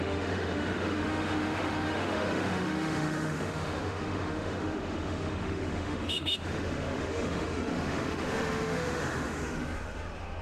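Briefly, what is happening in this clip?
Diesel engines of a convoy of farm tractors, a green John Deere and blue New Holland tractors among them, running steadily as they drive past one after another.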